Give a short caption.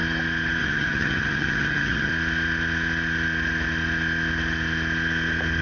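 Weight-shift microlight trike's engine and propeller running steadily in flight, holding an even pitch throughout.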